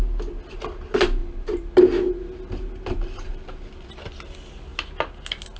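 Scattered clicks and taps of trading cards and their rigid plastic holders being handled on a table, the sharpest click about two seconds in.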